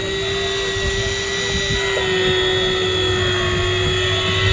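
Electric deep-drop fishing reel's motor giving a steady whine as it winds a hooked fish up from deep water, over a low rumble.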